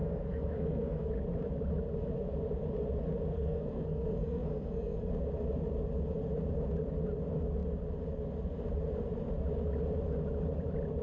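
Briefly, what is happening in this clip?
Steady, loud wind rushing over an action camera's microphone on a fast bicycle descent at about 55 km/h, with a constant hum running through it.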